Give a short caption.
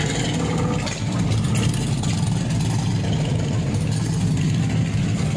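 A line of motorcycles, heavy cruisers among them, riding past one after another with their engines running steadily.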